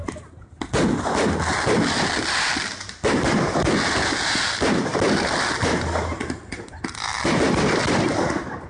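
Aerial fireworks going off in quick succession: loud bangs over dense crackling, with fresh blasts about a half, three and seven seconds in.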